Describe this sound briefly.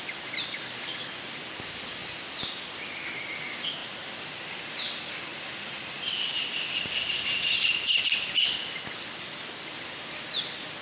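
Outdoor ambience of a steady high-pitched insect drone.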